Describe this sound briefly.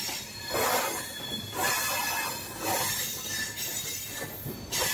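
Lucknow–Patliputra Superfast Express running on the track: a steady rumble of the moving train with a high, thin squeal from the wheels on the rails and scattered clicks and knocks.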